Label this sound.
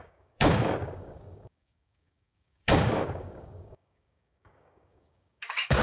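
gunshot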